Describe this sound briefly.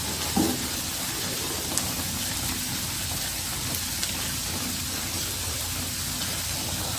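Thick egg-and-vegetable omelette frying in a generous amount of hot oil over low heat: a soft, steady sizzle with an occasional faint pop.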